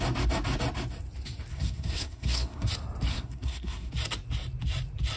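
A small sanding block is rubbed by hand over a freshly glued wood veneer patch in light, quick back-and-forth strokes, about five a second. After about a second and a half the strokes thin out to a few scattered rubs.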